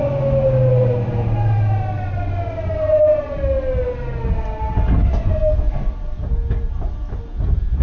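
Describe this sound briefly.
Tokyu 9000 series train's Hitachi early-type GTO-VVFF inverter and traction motors whining under braking, heard inside the car: a tone that slides down in pitch, jumps back up and slides down again several times.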